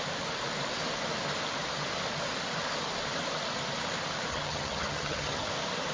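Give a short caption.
Mountain stream, water running over stones in a steady rush.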